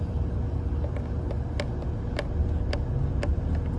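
A thin wire jabbed into the clogged bore of a small brass primer-hose fitting off a Johnson/Evinrude outboard, giving a few sharp little clicks, four louder ones about half a second apart, over a steady low background rumble.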